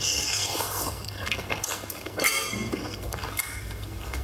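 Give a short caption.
Close-miked eating sounds: wet chewing and mouth sounds from a mouthful of pork bone soup and rice, with metal spoon clicks against ceramic bowls.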